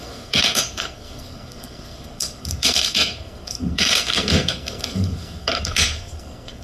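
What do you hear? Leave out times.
Plastic Lego bricks clicking and clattering as they are picked through and handled, in about half a dozen short bursts of rattling with quiet gaps between.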